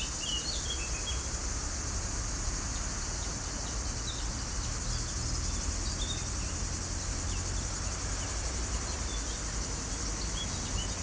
Parabiago MI, Italia - Oasi di pace e di bellezza
All'oasi di pace e di bellezza